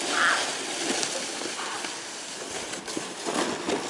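Snow crunching and scraping, uneven, with a few sharper crunches near the end.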